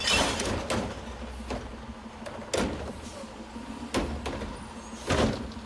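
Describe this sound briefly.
Front-loader garbage truck's Curotto-Can automated arm grabbing and tipping residential carts, with repeated sharp clanks and bangs of plastic carts and lids against the can. The truck's engine runs underneath with a steady hum.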